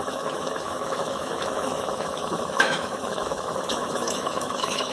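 Ladle stirring mutton curry in a metal pot over a steady hiss of cooking, with a sharp knock of the ladle against the pot about three seconds in.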